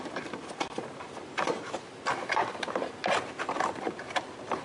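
Irregular small plastic clicks and knocks as wiring connectors are unplugged from an aftermarket parking-sensor control box and the box is pulled out of a plastic trim compartment.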